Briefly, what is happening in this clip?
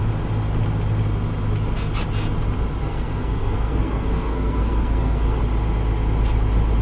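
Truck engine running with a steady low rumble as it drives slowly over snow-covered roads, picked up by a camera on the outside of the hood, with a few faint clicks.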